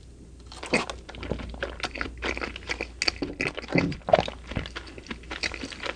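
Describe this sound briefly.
Close-miked chewing of a chocolate-coated snack cake.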